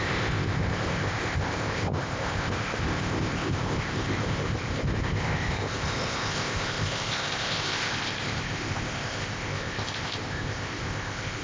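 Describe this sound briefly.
Wind buffeting the microphone on a moving scooter, over a steady low rumble of motorbike street traffic.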